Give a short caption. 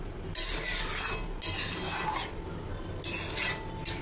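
A metal spatula stirring and scraping through a wet chicken-and-potato curry in a metal kadai, with irregular clinks and scrapes against the pan.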